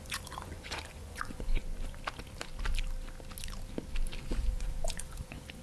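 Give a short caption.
Close-miked mouth sounds of chewing soft dessert cake, with scattered small clicks as a metal fork digs into the cake in its plastic trays.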